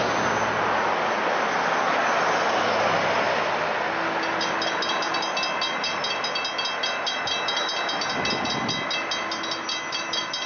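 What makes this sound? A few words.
crossing bell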